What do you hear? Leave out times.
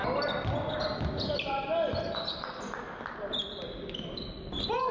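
Live basketball game sound in a reverberant gym: sneakers squeaking on the hardwood, the ball bouncing on the court, and players calling out.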